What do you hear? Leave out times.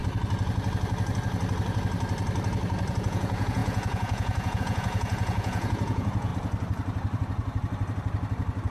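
A brand-new Honda Rancher 420 ATV's single-cylinder four-stroke engine idling steadily, heard close up.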